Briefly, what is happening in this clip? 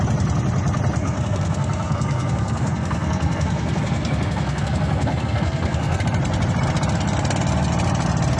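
The two small engines of an outrigger bangka boat running steadily under way.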